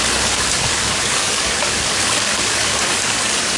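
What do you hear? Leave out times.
Heavy thunderstorm rain pouring down steadily onto a paved street: a dense, even hiss with scattered sharper ticks of drops striking close by.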